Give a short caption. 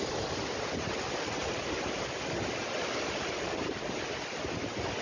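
Steady loud rush of a tall waterfall and the white-water stream below it running over rocks, with wind buffeting the microphone in low rumbles.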